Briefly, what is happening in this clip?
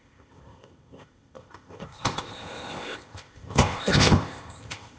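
A few scattered clicks and knocks of sheet metal and a tool being handled as the range's galvanised back panel is fastened in place.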